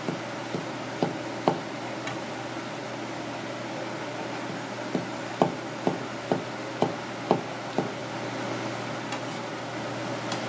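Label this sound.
knife chopping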